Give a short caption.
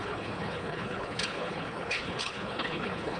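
Heavy diesel trucks running steadily as decorated trucks roll in, with about a dozen short, sharp clicks and clanks scattered through.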